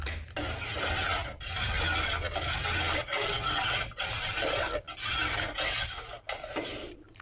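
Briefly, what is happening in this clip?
Metal ladle stirring plum syrup in a metal pot, scraping against the pot while the liquid swishes, to mix in red food colouring.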